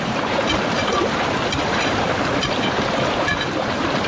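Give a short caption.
A loud, steady rushing noise.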